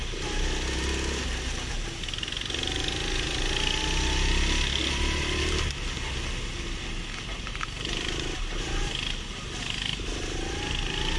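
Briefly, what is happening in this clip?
Go-kart engine heard onboard at racing speed, its revs climbing in several long rises and dropping back again and again through the laps.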